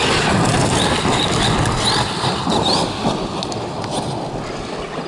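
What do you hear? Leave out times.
Electric RC monster truck running over gravel. Its motor gives a series of short rising whines as the throttle is blipped, over a rush of tyre noise. It grows fainter as the truck gets farther away.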